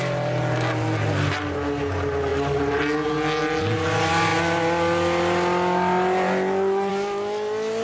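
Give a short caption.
Historic racing car engine climbing a hill at full throttle, its pitch rising through each gear and dropping sharply at the shifts, several times over.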